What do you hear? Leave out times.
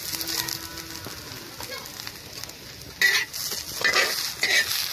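A thin rice-flour crepe sizzles on a hot iron tawa while a steel spoon and a metal spatula scrape and tap against the pan, spreading the kheer filling and rolling the crepe.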